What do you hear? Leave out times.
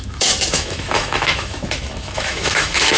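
Plastic-and-bubble-wrap parcel crinkling as it is cut with a box cutter and torn open by hand, with several sharp crackles.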